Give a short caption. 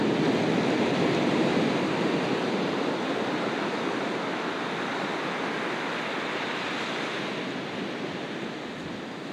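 Sea waves breaking on a beach.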